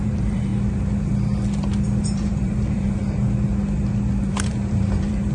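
A steady low hum in the kitchen, with a few light clicks and one sharper click about four seconds in, as fried chicken pieces are added to a pot of simmering butter-chicken gravy.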